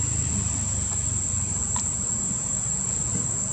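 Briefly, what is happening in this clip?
Outdoor ambience.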